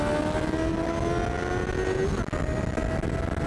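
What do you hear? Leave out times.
Honda CB650F inline-four motorcycle engine accelerating on the road.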